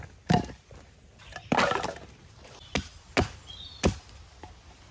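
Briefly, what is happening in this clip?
An axe chopping wood.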